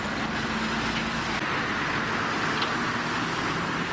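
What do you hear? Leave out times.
Heavy diesel trucks passing one after another: engines running under load over steady road and tyre noise.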